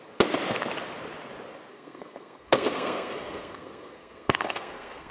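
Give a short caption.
A Skycrafter Sky Boss 110-shot fireworks cake firing its shots one after another.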